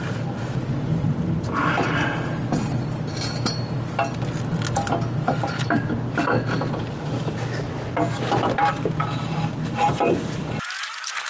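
Light metallic clinks and knocks of an aluminium oil cooler assembly being handled and worked up into place against a diesel engine block. Near the end there is a quicker run of fine, high clicking.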